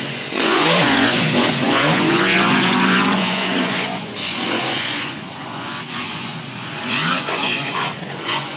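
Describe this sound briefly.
Motocross bikes running laps on a dirt track, engines revving up and falling back over and over as the riders work the throttle.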